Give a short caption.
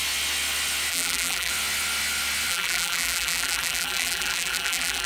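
Milwaukee Fuel cordless impact driver on its speed 3 setting, hammering continuously under heavy load as it drives a 10-inch lag screw into a wood stump. The sound stays at an even level without a break.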